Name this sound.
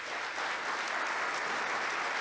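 crowd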